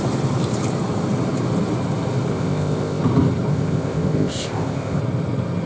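Induction cooktop running under a pot of vegetables in water, a steady low hum. A light click about three seconds in and a short hiss a second later.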